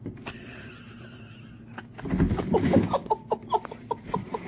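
A person laughing in a rapid run of short "ha-ha" bursts, starting about two and a half seconds in. It comes just after a loud, noisy rustle or thump.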